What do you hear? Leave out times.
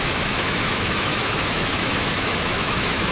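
Water running down a small stepped rock cascade in a stream channel.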